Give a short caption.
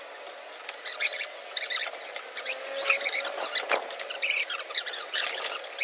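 Fast-forwarded sound of people assembling a metal swing frame: high, chipmunk-pitched voices and a quick run of clinks and knocks from the metal parts.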